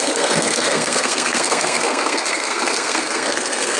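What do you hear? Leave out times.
Plastic toy cars, homemade plastic-bottle cars and a plastic toy truck, rolling over rough asphalt as they are towed in a line on a string. Their small plastic wheels make a steady rattling clatter full of little ticks.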